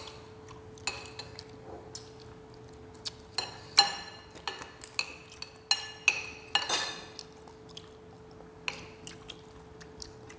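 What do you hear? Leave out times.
Spoons clinking against porcelain plates and bowls during a meal.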